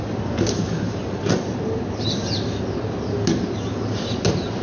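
Pitbull puppy playing tug-of-war with a rubber tube on concrete: several sharp clicks and knocks at irregular intervals, with faint bird chirps in the middle.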